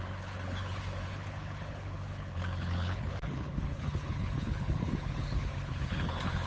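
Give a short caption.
Diesel engine of a small crawler bulldozer running steadily as it pushes dirt.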